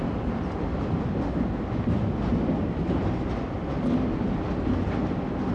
These coal trains run on especially built railways that link the Garzweiler brown coal mine to the power stations nearby. It's an impressively integrated system in a relatively small region that has been totally directed towards electricity production under the control of the energy giant RWE AG.
Germany, 1 November, ~15:00